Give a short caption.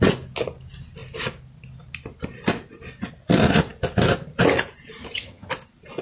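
Hands opening a mailed package: packing material and tape being torn and rustled, with irregular clicks and scrapes from handling the box.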